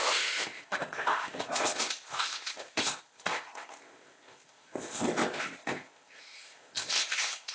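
A 2017 Topps Tier One cardboard hobby box is opened by hand and its foil-wrapped pack taken out and set on the table: a rush of cardboard sliding, then a quick run of clicks and knocks, with further bursts of handling noise about five and seven seconds in.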